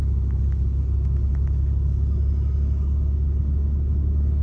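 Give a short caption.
Car cabin drone of a BMW X3 M40i driving on a snowy highway: a steady low road and engine rumble.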